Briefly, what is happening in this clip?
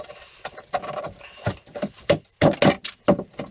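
Claw hammer striking a wooden pallet in many quick runs of blows, knocking the slats and blocks apart.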